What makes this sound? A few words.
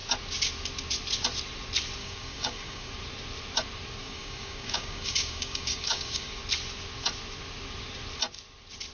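clock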